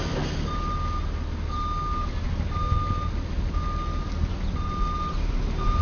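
Truck's reversing alarm beeping about once a second at one steady pitch, over the low running of the truck's engine; a brief burst of noise sounds right at the start.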